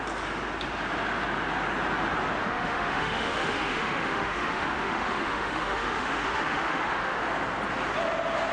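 Steady rushing noise of an indoor ice rink as hockey players skate, their blades scraping and carving the ice.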